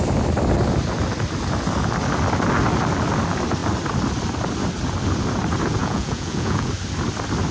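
Steady rush of wind buffeting the microphone of a speed boat under way on a river, a dense low roar with the boat's running noise beneath it.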